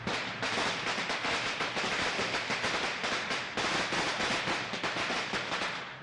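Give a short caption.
A string of firecrackers going off in a rapid, continuous crackle of sharp bangs, with a few brief lulls.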